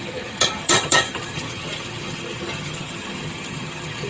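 Perforated steel spoon knocking against the metal cooking pot while stirring cooked biryani rice: three sharp, ringing clinks in the first second or so, then a steady low hiss.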